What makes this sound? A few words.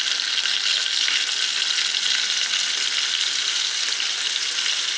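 frying food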